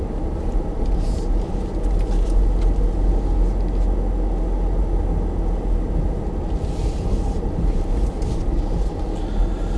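Cabin noise of a Mercedes-Benz GL-Class SUV driving over a rough dirt off-road track: a steady low rumble of engine and tyres, with a few faint knocks and rattles.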